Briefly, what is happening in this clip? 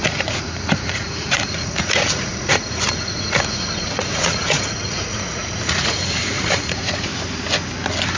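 Irregular crackling and rustling of dry grass, stems and loose soil as freshly dug sweet potatoes are handled and laid on the ground, with a faint steady high insect drone behind.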